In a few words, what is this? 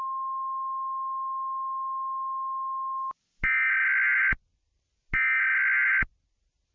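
emergency alert tone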